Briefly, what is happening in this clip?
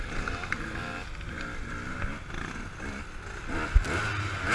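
KTM 200 EXC two-stroke single-cylinder engine revving hard and falling back again and again as it is ridden through the gears, heard from a helmet-mounted camera. Wind buffeting and several sharp knocks from the bike working over the rough track come through with it.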